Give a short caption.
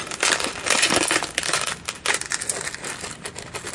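A small striped paper powder packet being torn open and crinkled by hand.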